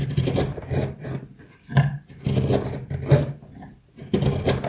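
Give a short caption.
Hand carving gouge cutting into the hollow of a wooden bowl.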